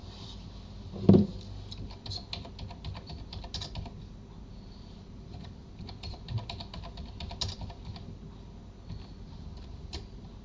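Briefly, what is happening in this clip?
Computer keyboard typing in short, scattered runs of keystrokes over a steady faint hum.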